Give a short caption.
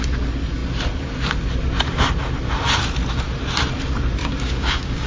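Irregular scraping and rustling as an insulated copper refrigerant line set is pulled by hand through a cluttered ceiling space, over a steady low hum.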